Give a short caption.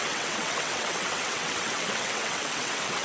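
Steady rushing of a rocky forest stream, water running over stones.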